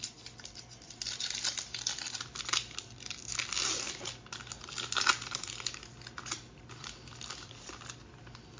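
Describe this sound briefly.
Foil wrapper of a Topps Chrome trading-card pack being torn open and crinkled.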